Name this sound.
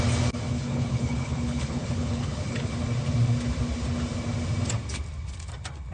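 screwdriver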